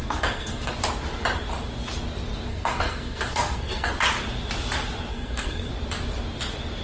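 Table tennis rally: the ball clicking sharply off paddles and table in quick, irregular succession, starting about half a second in.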